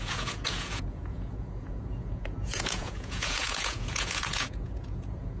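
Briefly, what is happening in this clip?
Hands rustling and pressing crinkle-cut paper shred filler inside a cardboard mailer box, with plastic packaging crinkling as items are set in; the rustling comes in bursts with short pauses between.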